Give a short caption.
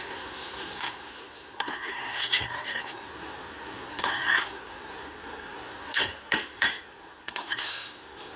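Cutlery and dishes handled in a kitchen: irregular sharp clinks and knocks, a dozen or so, with a few longer scraping stretches.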